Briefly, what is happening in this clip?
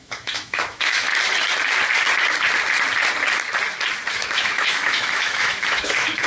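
Audience applauding.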